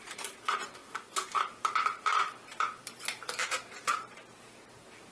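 Wooden craft sticks rattling and clicking inside a plastic cup as it is shaken, for about four seconds, then stopping.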